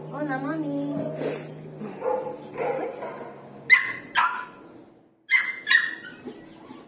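A dog whining, then short, sharp barks in two pairs, about four and five and a half seconds in.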